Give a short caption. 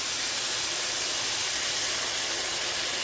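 Metal utensils clinking and scraping against a small ceramic ramekin as a gochujang and soy sauce is stirred.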